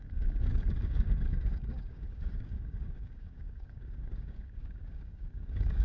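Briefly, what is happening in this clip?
Strong wind buffeting the microphone in gusts.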